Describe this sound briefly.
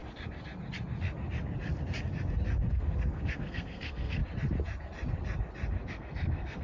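A beagle-type dog panting.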